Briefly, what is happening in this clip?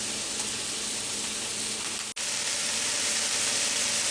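Sliced bell peppers sizzling steadily in hot olive oil in a stainless steel skillet, with faint crackles.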